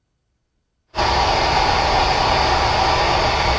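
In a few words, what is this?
hiss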